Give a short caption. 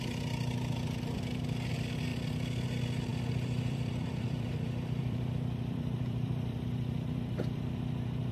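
Timbery band sawmill's small petrol engine idling steadily, left running between cuts.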